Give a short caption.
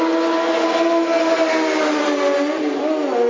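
Sport motorcycle engines running hard at high revs on a race circuit.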